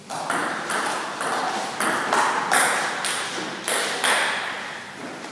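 Table tennis rally: the ball clicking sharply off the bats and the table about twice a second, each hit ringing on in the hall's echo. The rally ends about four seconds in.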